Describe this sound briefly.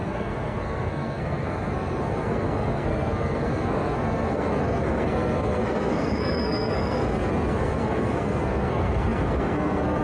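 JR Hokkaido 789 series electric express train pulling into the platform, its running rumble growing steadily louder as it nears and draws alongside.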